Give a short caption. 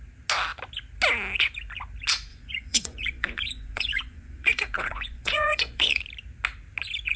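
Pet budgerigar warbling: a continuous chatter of quick chirps, clicks and short squeaky notes.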